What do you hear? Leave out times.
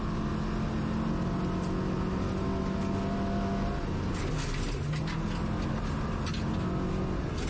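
Opel Kadett rally car's engine heard from inside the cabin at racing speed on a gravel stage, its pitch climbing hard and dropping back again and again as it is driven through the gears and the corners. Sudden crashes of noise from gravel and bumps striking the car's body come in among the engine sound.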